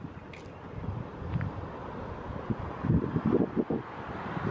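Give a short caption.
Wind buffeting a handheld camera's microphone in irregular low gusts, with indistinct voices in the background.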